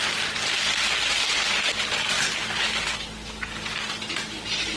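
Brown kraft wrapping paper rustling and crinkling as it is pulled open around a bunch of artificial tulips. It is loudest in the first two seconds, then quieter, with a few light ticks.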